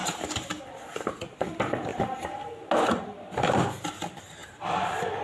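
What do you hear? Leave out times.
Paper and cardboard packaging handled during an unboxing: rustling and crinkling with light clicks and taps.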